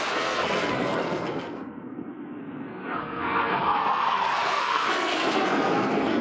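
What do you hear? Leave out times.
Loud jet noise from a Panavia Tornado's twin turbofan engines as it flies low past, swelling and fading.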